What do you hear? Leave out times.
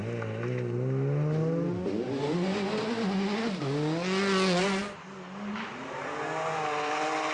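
Rally cars at full throttle, one after another: engines revving hard through the gears, the pitch climbing with each gear and dropping sharply at each shift or lift, over the noise of tyres on loose gravel.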